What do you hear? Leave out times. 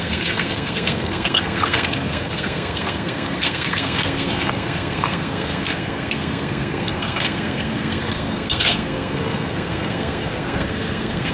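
Rice being washed in a steel bowl.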